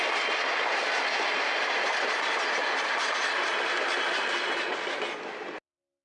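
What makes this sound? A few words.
steam locomotive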